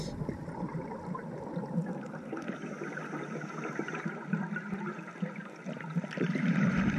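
Underwater gurgling and bubbling of scuba regulator exhaust bubbles, heard through an underwater camera housing. It swells louder near the end.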